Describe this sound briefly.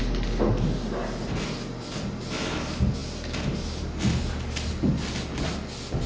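Aerosol spray-paint can being sprayed and shaken.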